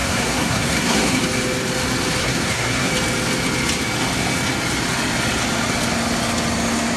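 Gleaner combine running while harvesting soybeans, heard close to its rear straw chopper as it throws out chopped stalks and chaff: a steady machine drone with a constant hum under an even rushing noise.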